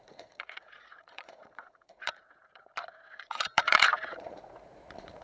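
Footsteps crunching and scraping through dry undergrowth, with scattered sharp snaps and a louder rustling cluster about three and a half seconds in.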